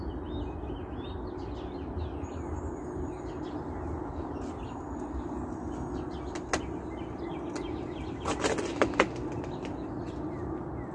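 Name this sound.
birds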